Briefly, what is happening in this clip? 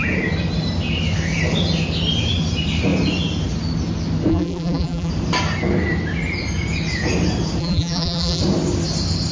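Outdoor ambience: birds chirping repeatedly over a steady low hum, with a few faint knocks.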